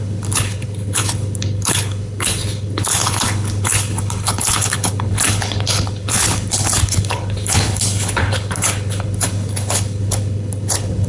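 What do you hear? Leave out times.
Soft coloured clay pressed out of a flexing plastic mold tray and squished by hand.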